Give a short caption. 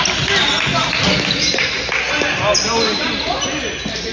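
Basketball bouncing repeatedly on a hardwood gym floor, with voices of players and onlookers echoing around a large hall.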